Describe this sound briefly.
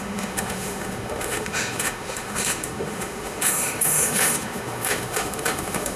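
Irregular light clicks and taps of hands handling wires and plastic connectors in a scooter's wiring.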